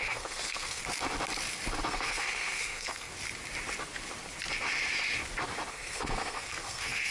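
A walker's footsteps on a steep grassy, heathery slope: a soft swish of boots brushing through vegetation about every two and a half seconds, with a few light knocks and a heavier thump about six seconds in.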